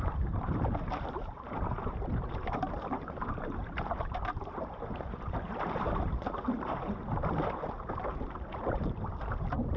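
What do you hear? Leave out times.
Water sloshing and splashing against the hull of a Kamanu Composites one-person outrigger canoe as it is paddled through chop, the paddle blade dipping into the water with each stroke, with wind buffeting the microphone.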